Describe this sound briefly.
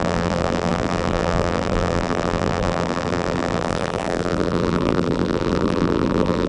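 Steady rushing of river water, an even noise with no clear rhythm.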